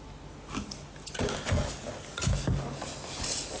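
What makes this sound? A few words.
phone handling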